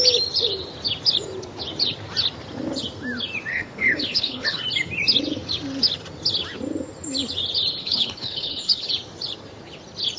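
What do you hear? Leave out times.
Songbirds chirping and twittering continuously in many short, high calls, with doves cooing in lower repeated notes underneath.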